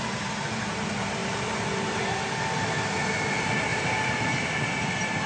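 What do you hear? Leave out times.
Koleje Dolnośląskie class 48WE electric multiple unit rolling along the platform.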